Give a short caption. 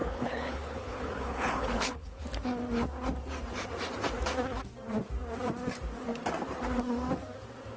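Honeybees buzzing over an open hive full of frames: a steady hum with a low rumble underneath.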